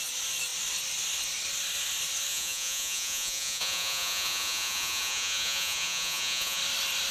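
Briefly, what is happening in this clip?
Handheld angle grinder with a polishing wheel running against a steel knife blade: a steady high whirring hiss over a faint wavering motor whine.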